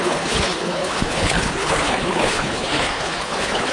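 Muddy pond water splashing and sloshing around people wading through it, with one sharp click about a second in.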